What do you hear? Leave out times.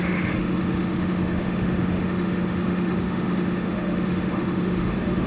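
Washing machine running in the background: a steady low hum.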